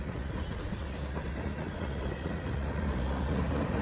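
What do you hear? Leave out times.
Freight cars rolling past at close range: a steady rumble of steel wheels on rail with a continuous clickety-clack as the wheels cross rail joints.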